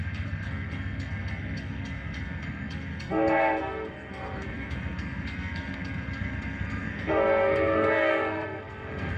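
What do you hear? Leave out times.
Horn of an Amtrak GE Genesis diesel locomotive leaving a station, sounded long, long, short, long: the standard grade-crossing signal.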